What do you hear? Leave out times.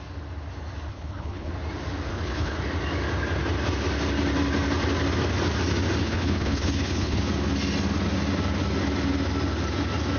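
BNSF diesel freight locomotive approaching and passing with a loud, steady low engine drone.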